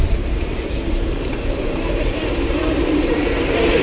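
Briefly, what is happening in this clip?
Wind rumble and riding noise picked up by an action camera on a mountain-bike ride, steady throughout.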